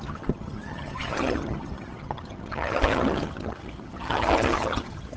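Legs wading knee-deep through a flowing creek, water swishing and splashing in surges about every second and a half, one surge with each stride.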